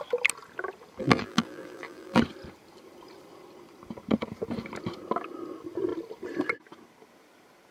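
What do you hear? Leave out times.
Water splashing and gurgling around a camera moved at a pond's surface, with many irregular clicks and knocks.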